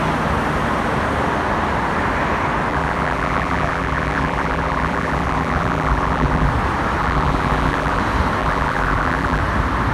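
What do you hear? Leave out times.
Distant steady roar of an Airbus A330-243F freighter's Rolls-Royce Trent 700 jet engines climbing out overhead, mixed with road traffic.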